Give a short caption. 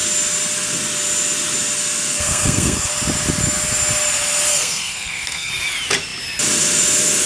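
Electric ducted fan of a model rocket running with a steady high whine while it hovers.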